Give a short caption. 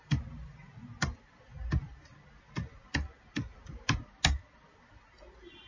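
Computer keyboard being typed on.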